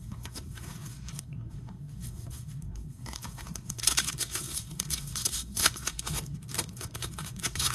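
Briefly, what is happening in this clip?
A trading-card pack's plastic wrapper being torn open and crinkled in the hands.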